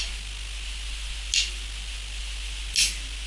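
Three sharp, evenly spaced clicks about a second and a half apart, over near silence.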